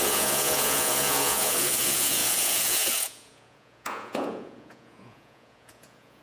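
Cordless power ratchet running steadily for about four seconds, backing out an 8mm screw that holds the front rock guard, then stopping suddenly. A couple of brief knocks follow about a second later.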